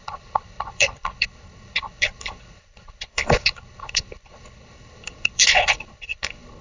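Scattered light clicks and taps, with one sharp, much louder click about halfway through and a short rustling scrape near the end.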